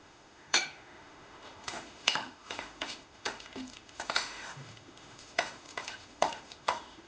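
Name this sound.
spoon stirring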